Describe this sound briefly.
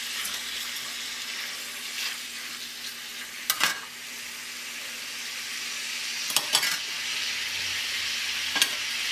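Chicken pieces and vegetables sizzling in hot oil in a wok, with a handful of sharp metal clinks as tongs knock against the pan.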